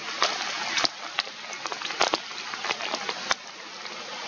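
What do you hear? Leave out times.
Steady rain falling through tree foliage, with irregular sharp drop hits scattered through the hiss.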